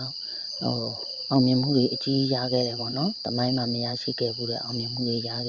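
A person speaking continuously, with a short pause near the start, over a steady high-pitched background drone.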